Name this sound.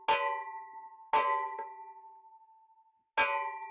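hammer on pipe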